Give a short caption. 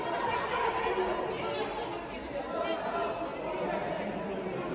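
Several people talking and calling out at once: an unbroken, indistinct chatter of voices around a boxing ring during a bout.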